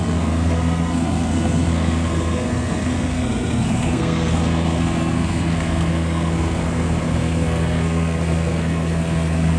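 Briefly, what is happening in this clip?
Kubota crawler combine harvester running steadily while cutting and threshing rice: a constant low engine hum over a wash of machinery noise.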